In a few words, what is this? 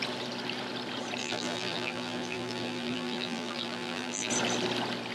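water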